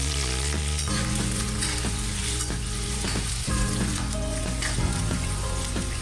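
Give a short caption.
Diced carrots sizzling as they fry in hot cooking oil in an aluminium wok, while a metal ladle stirs them with scattered clicks and scrapes against the pan.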